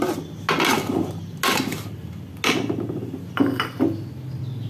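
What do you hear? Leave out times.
Metal spatula and ladle knocking and scraping against an aluminium wok while rice cakes in thick sauce are stirred: a string of about nine sharp clanks and scrapes at irregular intervals.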